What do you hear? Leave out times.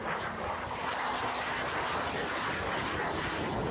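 Avro Vulcan XH558's four Rolls-Royce Olympus turbojets in a low flypast.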